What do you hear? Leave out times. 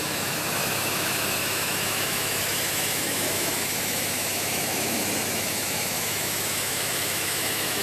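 Engine-driven pressure washer running on low throttle, just off idle, its wide-angle spray from the hand lance hissing steadily against wooden fence boards.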